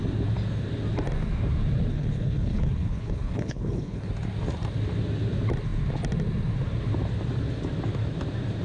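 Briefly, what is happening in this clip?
Cabin noise of an Embraer E190 taxiing: a steady low rumble from its GE CF34 turbofans at taxi thrust and the rolling airframe, with a few scattered light knocks.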